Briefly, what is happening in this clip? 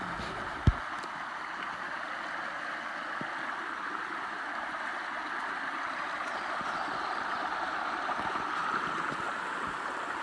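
Small mountain stream running steadily, a continuous babble of water.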